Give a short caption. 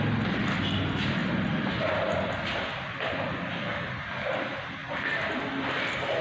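Footsteps on hard stair treads.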